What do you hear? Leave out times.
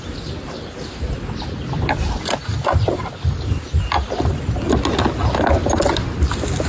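Scattered clicks and light creaks of a woven wicker bird cage being handled by a gloved hand.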